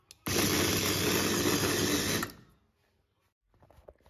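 Telefunken electric mini chopper running loudly for about two seconds as it blends rusks with milk. It starts about half a second in and cuts off suddenly.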